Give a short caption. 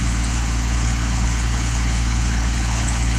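Kubota LX2610 compact tractor's diesel engine running steadily close by, a constant low drone.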